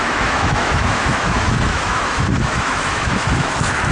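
Wind blowing across the microphone: a steady rush with irregular low rumbling buffets.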